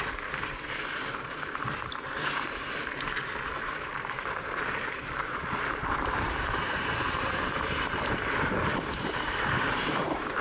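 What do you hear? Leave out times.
Trek Farley 9.6 fat bike's wide tyres rumbling over a dirt and gravel forest trail, a steady rushing noise broken by frequent small knocks and rattles from the bike, with wind noise on the microphone.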